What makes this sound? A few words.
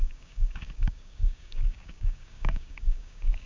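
mountain bike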